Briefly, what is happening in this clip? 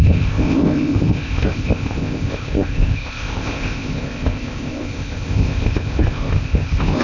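Mountain bike riding down a rough dirt forest trail: heavy wind on the microphone, and the tyres and bike rattling and knocking over roots and ruts.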